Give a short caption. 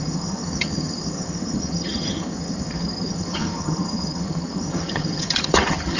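Steady high-pitched insect chorus.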